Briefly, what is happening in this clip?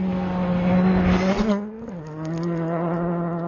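Rally cars at speed on a gravel stage, several passes cut together: engines revving hard, pitch climbing and dropping with each gear change and lift, with tyres scrabbling on loose gravel.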